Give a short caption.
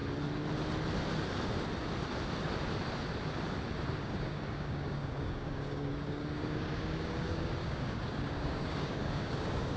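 Suzuki Bandit's inline-four engine running on the move.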